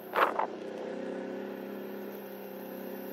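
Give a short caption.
Vehicle engine running steadily at low speed, a low even hum.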